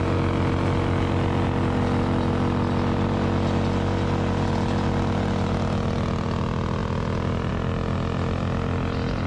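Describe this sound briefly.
Minibike engine running steadily at riding speed.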